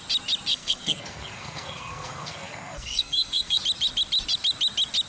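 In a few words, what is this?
jacana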